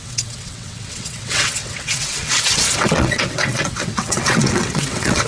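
Scattered clicks and knocks over a faint steady low hum. The loudest is a thump about three seconds in.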